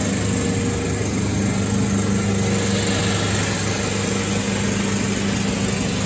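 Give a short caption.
Timesaver single-belt wide belt sander with a 20 hp motor running steadily, giving an even, unbroken machine hum with a low drone.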